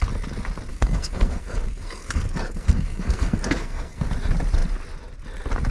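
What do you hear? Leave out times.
A mountain bike riding down a rough, technical dirt trail: tyres rolling over dirt, rocks and roots, with a constant clatter of rapid knocks and rattles from the bike.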